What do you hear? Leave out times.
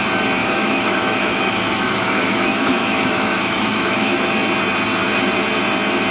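Electric stand mixer's meat-grinder attachment running steadily under load as it grinds meat, a constant motor whine with several steady tones.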